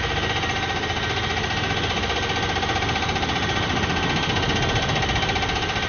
Jianshanpu Rd., Yingge Dist., New Taipei City - Construction Sound
Construction Sound
Zoom H4n XY+Rode NT4